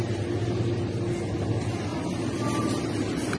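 Steady low mechanical hum with a faint rumble, breaking off for an instant near the end.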